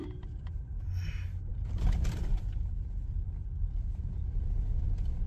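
Steady low rumble of road and engine noise inside a Toyota Fortuner's cabin as it creeps through traffic. A short horn toot sounds right at the start, and there is a brief hiss about a second in.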